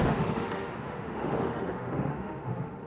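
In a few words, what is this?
thunder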